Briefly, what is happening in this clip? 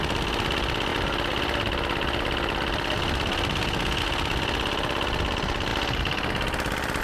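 Engine of a wooden river boat running steadily while the boat is under way.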